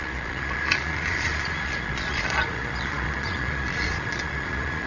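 Light scraping and two soft knocks as a trowel works stone-tile adhesive in a bucket, over steady low background noise and a faint steady high tone.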